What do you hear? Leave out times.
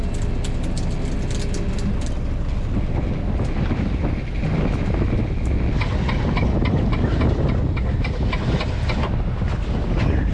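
Steady low rumble of a small fishing boat under way, with wind buffeting the microphone. Scattered light clicks and rattles come from the longline gear being handled at the reel.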